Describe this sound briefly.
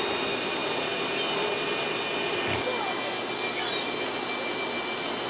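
Steady outdoor background noise: an even rush with no distinct event and no change in level.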